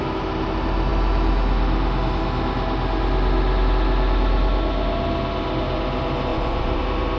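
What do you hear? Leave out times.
Healing soundscape of crystal singing bowls and sustained tones: many steady ringing tones layered into one drone.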